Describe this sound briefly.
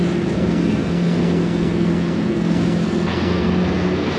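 Inboard Detroit Diesel engines of a motor cruiser running at speed, a steady low drone, over the rush of water and spray along the hull.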